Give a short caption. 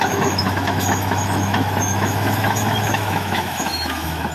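Caterpillar D6R XL crawler dozer's diesel engine running under load, its pitch rising and falling as the revs change.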